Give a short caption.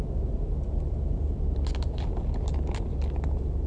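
Scissors snipping into a plastic courier mailer bag, with the plastic crinkling: scattered clusters of short, crisp snips and rustles.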